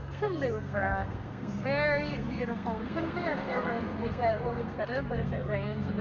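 A woman's voice talking and exclaiming without clear words, over a steady low hum.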